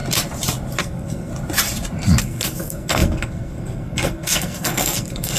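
Paper rustling and crackling as a folded instruction leaflet is handled, in a string of irregular crisp clicks.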